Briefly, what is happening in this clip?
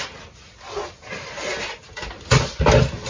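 Packing paper and bubble wrap rustling and crinkling as they are handled in a cardboard shipping box, in irregular bursts.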